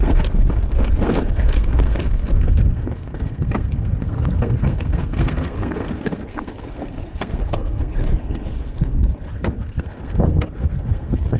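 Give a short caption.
Mondraker Crafty electric mountain bike riding over a rocky trail: tyres on stone with the bike's chain, frame and suspension rattling in quick, irregular knocks.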